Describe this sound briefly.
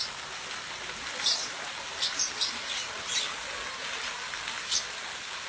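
Steady rush of a small waterfall splashing into a rock pool.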